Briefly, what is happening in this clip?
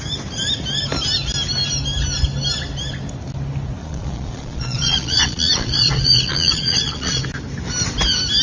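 A dachshund growling steadily while tugging on a toy, with birds chirping in quick repeated runs over it.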